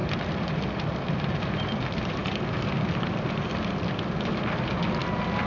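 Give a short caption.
The large wooden Temple of Transition burning: a steady rushing noise from the blaze with scattered sharp crackles and pops.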